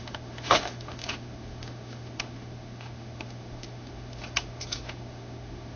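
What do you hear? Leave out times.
Scattered light clicks and taps, about a dozen, of a small diecast model truck and its packaging being handled and set down on a table, over a steady low hum.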